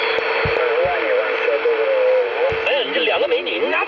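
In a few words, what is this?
radio receiver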